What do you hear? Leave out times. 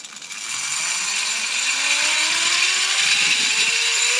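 Zip line trolley's pulley wheels running along a steel cable.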